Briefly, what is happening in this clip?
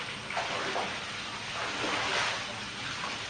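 Pool water splashing and lapping as swimmers move through it, over a steady hiss of running water.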